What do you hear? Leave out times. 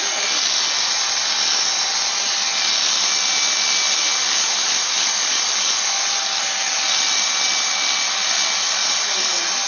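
Electric dog grooming clippers running with a steady buzz as they work through a miniature schnauzer's curly coat.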